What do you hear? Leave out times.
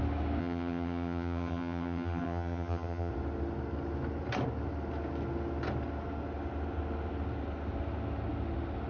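Kobelco SK120-1 hydraulic excavator's diesel engine running steadily while it works, with a higher tone coming and going over the low drone.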